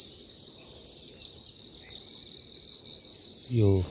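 Steady, high-pitched chorus of insects chirring, with a faster pulsing layer above it. A voice starts near the end.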